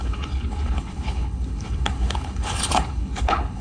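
Light taps and a brief rustle from a paperboard snack box being handled as a toothpick picks out a piece of fried chicken, with the sharpest tap about three and a half seconds in, over a low steady hum.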